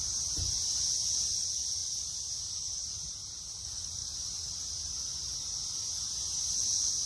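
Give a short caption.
Dense chorus of periodical cicadas: a continuous high-pitched drone that slowly swells and eases.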